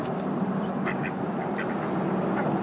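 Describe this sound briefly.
A flock of ducks and ducklings feeding on bread crumbs: a continuous chatter of soft quacks, with many quick clicks of bills pecking crumbs off the pavement.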